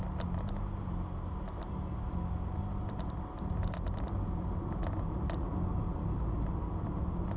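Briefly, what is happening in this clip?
Steady road and engine noise of a car driving at highway speed, heard from inside the cabin: a low rumble with a scattering of faint clicks.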